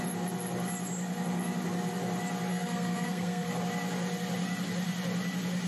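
Hobby CNC mill with a 6 mm four-flute endmill spinning at 15,000 rpm, trochoidal-milling a pocket in aluminium: a steady machining sound with fixed whining tones. The heavier cutting hum drops away about five and a half seconds in, leaving a lighter running sound.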